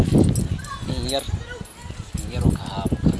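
A goat bleating once with a wavering pitch, about half a second in, with men's talk around it.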